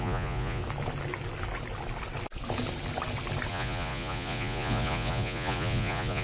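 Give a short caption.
Khlii (dried seasoned meat) boiling hard in fat in an aluminium pot, stirred with a wooden spoon: a steady bubbling sizzle full of small pops and crackles. The water has nearly boiled off and the meat is starting to dry out in the fat.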